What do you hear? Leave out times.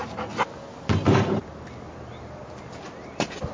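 A person breathing hard.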